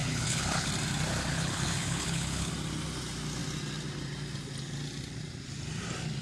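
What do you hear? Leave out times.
Small ATV engines running steadily, growing louder as the quad bikes come closer.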